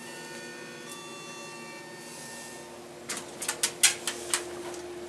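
Elevator car button pressed with a click, followed by several faint high tones fading out over about two seconds, over a steady hum. About three seconds in comes a run of clicks and knocks from the elevator doors closing.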